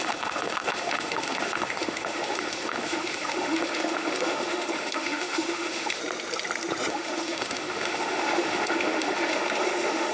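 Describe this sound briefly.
Underwater scuba-diving ambience.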